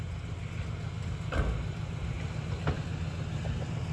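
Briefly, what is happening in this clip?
GMC Sierra pickup's engine idling, a steady low rumble.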